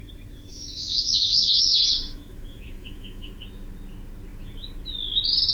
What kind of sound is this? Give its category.
Sound effects > Animals